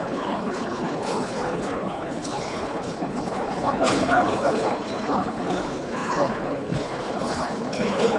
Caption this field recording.
dinner is served in the dining hall at the sanatorium "Gryf", the din of the pottery, dishes, people echoe beautifully on the stone floor. "h2"recorder.